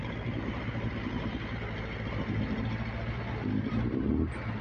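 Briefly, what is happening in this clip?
Diesel engine of a heavy dump truck running steadily.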